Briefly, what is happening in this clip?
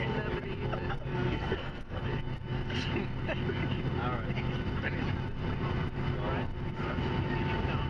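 Boeing 757 cabin noise while taxiing after landing: a steady engine hum with a few constant tones and a faint high whine, holding an even level throughout.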